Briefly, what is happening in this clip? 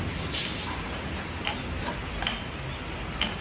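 Scattered light clicks and knocks, about seven at irregular intervals, from hands working the V-belts onto the lathe's pulleys and handling the metal pulley guard area.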